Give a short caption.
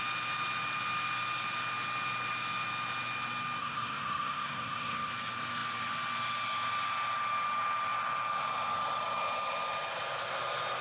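Turbine-powered radio-controlled scale EC135 model helicopter running, with a steady high turbine whine over the rush of the spinning rotor.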